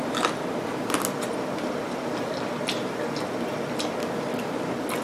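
Chewing a chocolate-covered strawberry with the mouth close to the microphone: scattered soft wet clicks and smacks, quiet and irregular.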